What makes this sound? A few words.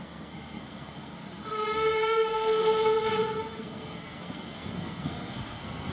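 steam whistle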